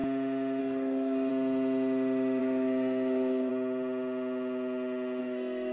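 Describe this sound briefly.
Federal Signal Thunderbeam RSH-10A rotating outdoor warning siren sounding one continuous tone whose pitch slowly sinks, its loudness swelling slightly as the reflector turns.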